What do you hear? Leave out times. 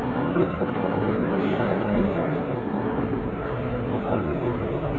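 Interior sound of a Volvo B9 Salf city bus on the move: its diesel engine and drivetrain run steadily, the pitch rising and falling as the bus speeds up and slows in traffic, with body rattle and road noise. Passengers talk in the background.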